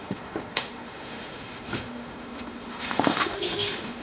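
Plastic wrapping rustling and crinkling as it is pulled off a ride-on toy car, with a sharp click a little under a second in and louder rustling around three seconds in.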